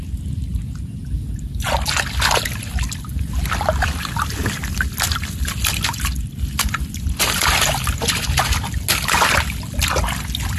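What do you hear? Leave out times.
Water splashing and sloshing as a mesh fish net is pulled and shaken in a shallow, flowing channel, over a steady low rumble.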